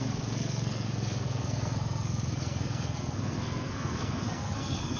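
A steady, low engine drone from a running motor, unchanging throughout, with a few faint high chirps near the end.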